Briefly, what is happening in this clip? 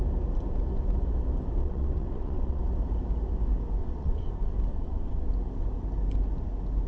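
A car's engine and tyre noise, heard from inside the cabin as a steady low rumble while driving.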